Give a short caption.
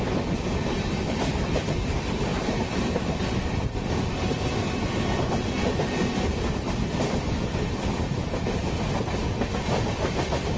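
Train running along the track: a steady loud rumble of wheels on rail, with many sharp clicks as the wheels pass over rail joints.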